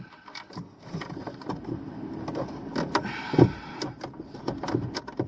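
Handling noise as a hard-wired Surge Guard surge protector is held up and shifted into place against the wooden wall of an RV electrical bay: scattered clicks, scrapes and knocks of its housing and the cables, with one louder thump about three seconds in.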